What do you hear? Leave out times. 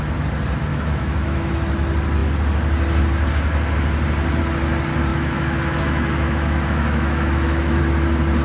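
Steady low machinery hum aboard a dinner-cruise dhow, a loud even rumble with faint constant tones above it, typical of the boat's engine or generator running.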